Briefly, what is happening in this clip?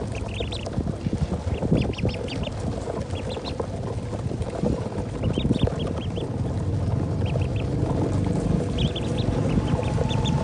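A crowd of domestic ducklings peeping, many short high calls overlapping in quick runs.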